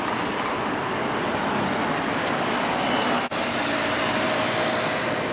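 Road traffic: cars and a motor scooter passing over tram tracks, a steady noise that drops out for an instant about three seconds in.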